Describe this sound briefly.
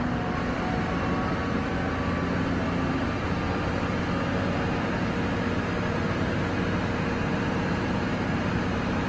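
Steady rumble of heavy fire-truck engines running, with a continuous hiss over it.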